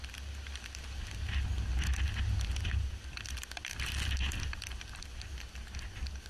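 Tropical-storm wind gusting against the camera microphone as a low rumble that swells about two seconds in and again around four seconds. Scattered sharp ticks of raindrops hitting the camera run through it.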